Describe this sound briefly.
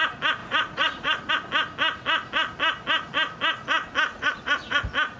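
Silvery-cheeked hornbill calling.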